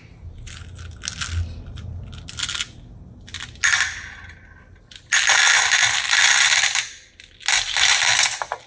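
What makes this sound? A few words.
beads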